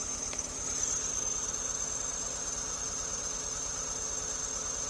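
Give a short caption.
Fiat Brava's 1.6 petrol four-cylinder engine (182A4000) idling steadily, with a constant high-pitched whine over the engine note.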